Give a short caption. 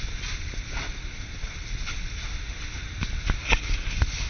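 Fish being packed by hand in a fishing boat's fish room.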